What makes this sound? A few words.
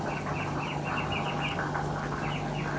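bird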